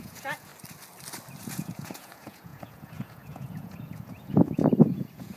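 Horse's hoofbeats on dirt footing as the horse moves off on a lunge line, faint at first and loudest near the end.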